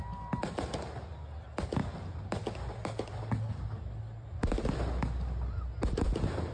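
Aerial firework shells bursting overhead: repeated sharp bangs and crackles in clusters about a second apart.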